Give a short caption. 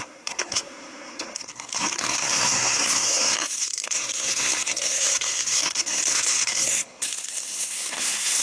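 Stick (arc) welding of steel.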